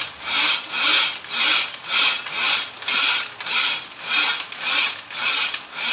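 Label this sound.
bamboo slicing machine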